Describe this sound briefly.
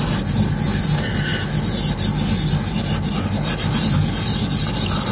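Fingertips rubbing across a pastel drawing on paper to blend the colour: a faint, scratchy rubbing that swells and fades in long strokes.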